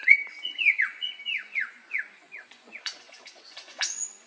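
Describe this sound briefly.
Male superb lyrebird singing in its tail display: a rapid, varied string of mimicked calls.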